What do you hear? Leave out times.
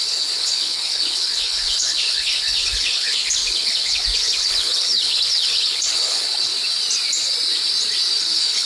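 Steady high-pitched insect chorus with birds chirping and trilling over it, outdoor nature ambience.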